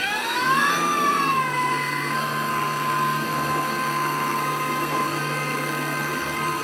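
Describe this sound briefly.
Small milling machine's spindle motor spinning up.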